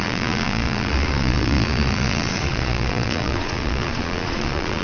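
Steady outdoor street ambience: a low traffic hum under an even hiss, with no single event standing out.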